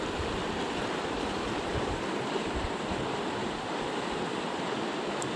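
Steady rush of a fast, shallow mountain river running over riffles and rapids, with some low wind rumble on the microphone.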